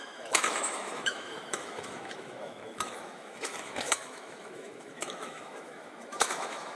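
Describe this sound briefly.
Badminton racket strikes on a shuttlecock during a training drill.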